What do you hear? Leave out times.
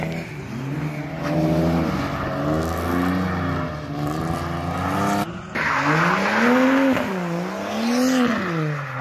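Drift cars' engines revving hard, the revs rising and falling quickly as each car slides sideways through the corner, over tyre noise. Several cars are heard in turn.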